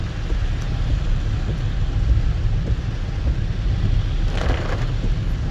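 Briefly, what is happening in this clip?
Heard from inside a car driving on a rain-soaked road in heavy rain: a steady low rumble of engine and tyres with an even hiss of rain and wet-road spray.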